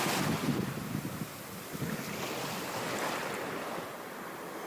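Shallow seawater sloshing and rushing around a camera held underwater, heard muffled through its housing; a swell of water noise in the first half second, then a steadier wash.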